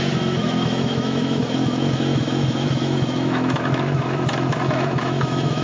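Pro Formula Mazda's two-rotor rotary engine running at a steady pitch, with a few sharp clicks about three and a half to five and a half seconds in.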